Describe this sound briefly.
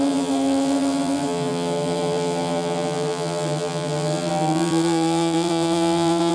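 Portable fire pump engine running at high revs while it drives water through the attack hoses, a loud, steady engine note.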